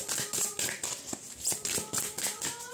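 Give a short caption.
Deck of oracle cards being shuffled by hand: a rapid, irregular run of card clicks and flaps.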